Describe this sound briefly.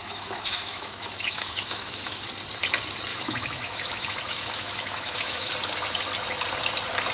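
Raw chicken pieces going into hot oil in a deep pot.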